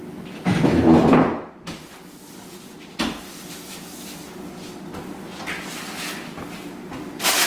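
Household handling sounds as a dining table is cleared and wiped: a loud scrape about half a second in, a sharp knock about three seconds in, and a plastic bag rustling near the end.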